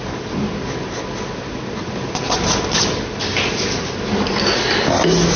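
Colored pencil scratching faintly on paper in a few short, light shading strokes a little past halfway, then one brief louder rustle near the end.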